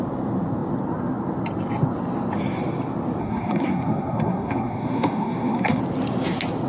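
Steady outdoor background hum with a few small, sharp clicks about five to six and a half seconds in, from fingers handling a cable connector on the telescope's focuser housing.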